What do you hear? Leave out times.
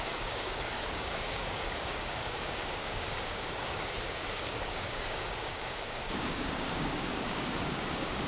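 Steady rush of water from a small cascading waterfall and stream over rocks.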